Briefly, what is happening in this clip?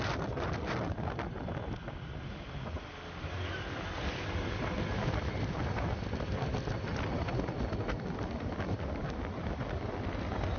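Wind buffeting the microphone on a moving motorbike, a steady low rumble mixed with road and traffic noise.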